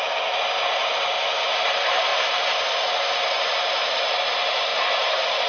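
Steady hissing whoosh from a Lionel PRR S2 steam turbine O-gauge model locomotive while it puffs smoke from its stacks.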